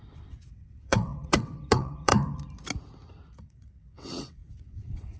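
Hammer blows on a punch driven into the steel winch drum's cable anchor hole, trying to drive out the stuck end of the broken old winch cable. There are five sharp metallic strikes, about two a second.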